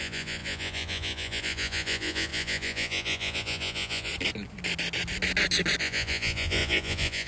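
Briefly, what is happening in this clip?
Ghost-hunting spirit box sweeping through radio frequencies: a steady hiss of static chopped into rapid, even pulses.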